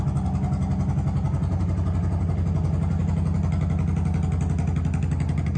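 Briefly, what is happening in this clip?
Yamaha SR400's air-cooled single-cylinder four-stroke running steadily at idle, breathing through a Keihin CR carburettor with a K&N pod filter and exhausting through an aftermarket silencer.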